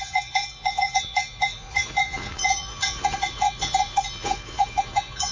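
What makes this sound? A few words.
cowbell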